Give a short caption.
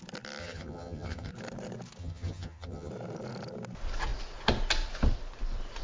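Hand tools and metal parts clinking, knocking and scraping while an electric drill press motor is stripped down.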